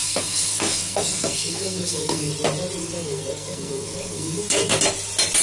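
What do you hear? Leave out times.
Metal spatula scraping and clicking against a steel pan as onions and tomatoes are stirred and fried, over a steady sizzle.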